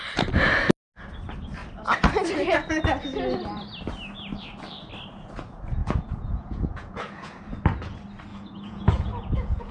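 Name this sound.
children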